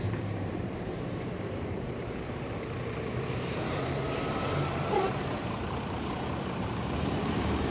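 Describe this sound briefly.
Mercedes-Benz OH 1526 coach pulling away, its diesel engine running steadily.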